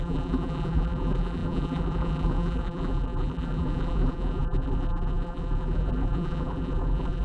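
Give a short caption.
Ride sound of a 2021 Honda Rebel 1100 DCT, its 1084 cc parallel-twin engine running steadily at road speed, mixed with wind rushing over the helmet-mounted microphone.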